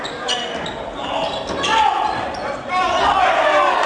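Basketball game sounds in a gym hall: a ball bouncing and several sharp knocks on the court, with indistinct players' and spectators' voices.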